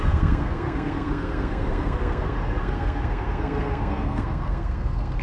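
Steady outdoor background noise, mostly a low rumble, with no single clear source standing out.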